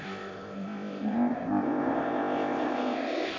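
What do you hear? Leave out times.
Ford Escort Mk2 rally car's engine revving hard at speed.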